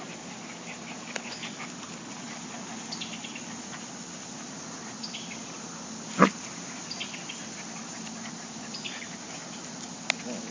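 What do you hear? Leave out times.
Eight-week-old puppies play-fighting, mostly quiet, with a few brief puppy sounds scattered through.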